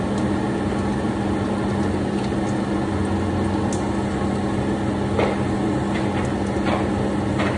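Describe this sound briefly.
Kitchen range hood fan running with a steady hum and a low tone, with a few light clicks over it.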